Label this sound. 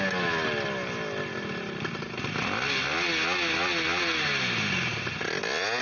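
motorcycle engine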